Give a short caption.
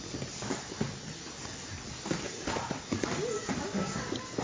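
Irregular thuds and slaps of gloved punches and kicks landing during kickboxing sparring, mixed with footsteps on the gym mats.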